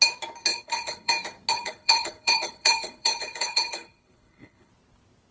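Metal spoon stirring sugar into water in a drinking glass, clinking against the glass about three times a second with a ringing tone. The clinking stops about three and a half seconds in.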